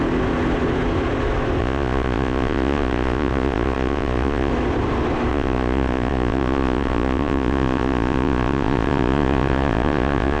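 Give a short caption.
Can-Am Ryker 900 three-wheeler's three-cylinder engine running at a steady cruising speed, its pitch nearly constant, under heavy wind and road rush.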